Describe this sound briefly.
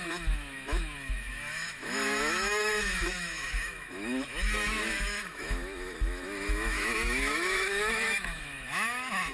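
Dirt bike engine revving up and falling back repeatedly as it is ridden round a motocross track.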